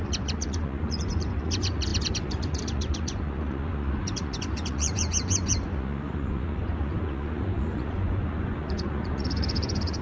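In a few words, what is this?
finch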